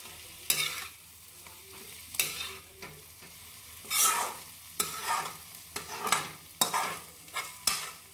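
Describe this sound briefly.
A metal spatula scraping and stirring a mashed-potato mixture against a black kadhai, stroke after stroke, over a light sizzle of frying.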